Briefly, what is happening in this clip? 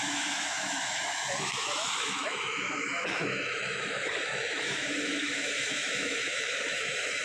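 Sany SY55C mini excavator running steadily as it swings and works its arm, with a few knocks.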